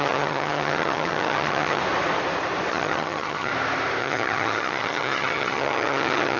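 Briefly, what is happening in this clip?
Floodwater washing and rushing over a flooded harbour quay.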